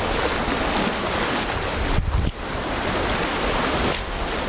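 Ocean surf washing against a rocky shoreline, a steady rush of water with a surge a little past the middle.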